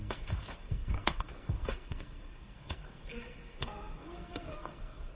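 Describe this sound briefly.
Footsteps and the metal tips of trekking poles tapping on rocky, frost-dusted ground: an irregular run of sharp clicks and knocks.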